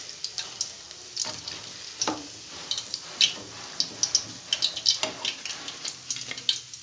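Gram-flour pakoras sizzling and crackling as they deep-fry in hot oil, with a steady hiss and a dense scatter of small pops. A few louder knocks come from the wooden spatula working in the pot.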